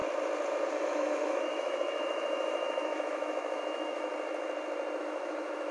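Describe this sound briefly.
JCB 3DX backhoe loader's diesel engine running steadily as the machine works, getting louder a few times.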